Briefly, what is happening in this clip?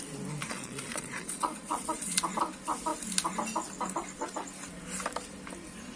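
Cats chewing and tearing at cooked chicken on a metal tray, with sharp clicks of teeth and meat against the tray. Low clucking calls and quick pulsed sounds run through it.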